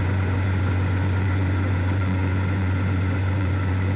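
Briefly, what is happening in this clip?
Motorcycle engine heard from an onboard camera.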